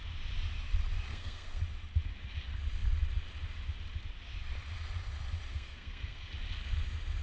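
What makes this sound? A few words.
skiing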